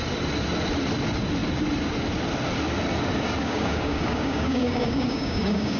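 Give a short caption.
Rhaetian Railway Bernina Express train running, heard from a carriage window: a steady rumble of wheels on track.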